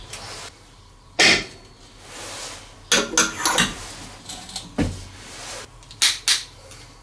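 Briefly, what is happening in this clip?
Workshop handling sounds while a MIG welder is set up: a quick series of short hissing bursts.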